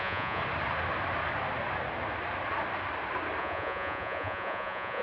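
Boeing 757's twin jet engines at takeoff thrust as the airliner lifts off and climbs away: a loud, steady rushing roar that eases slowly toward the end.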